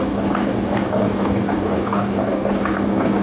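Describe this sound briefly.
Thick poppy-seed and potato curry simmering, with many small irregular bubbling pops over a steady low hum.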